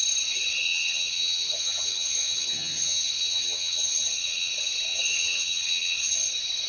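Night chorus of crickets and other insects: a steady high-pitched trilling, with a short chirp repeating about once a second and a lower pulsing trill heard twice.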